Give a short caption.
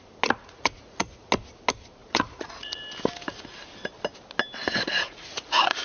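Hatchet chopping on wood.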